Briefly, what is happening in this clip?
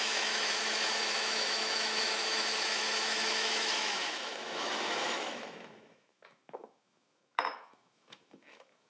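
Countertop blender running at high speed, grinding soaked almonds, dates and water into almond milk.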